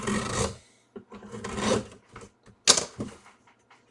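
Cardboard box being slid and opened by hand: two stretches of cardboard scraping and rubbing, then a single sharp snap about three seconds in.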